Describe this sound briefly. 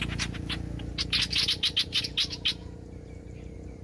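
Two motor vehicles pass one after the other, each engine swelling and fading.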